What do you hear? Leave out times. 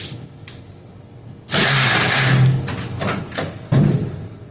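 DeWalt XR cordless drill boring pilot holes through a lock-prep template into an aluminum door stile, recessing each hole so the router will not jump later. It runs in several steady bursts.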